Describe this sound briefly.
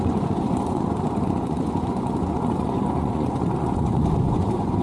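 Engine of a small ride-on paddy tiller with steel cage wheels, running steadily as it churns a wet rice field.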